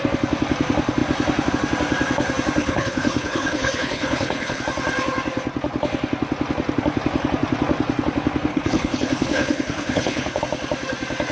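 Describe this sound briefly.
Circular saw bench with its engine running steadily, ripping waru (sea hibiscus) wood into battens.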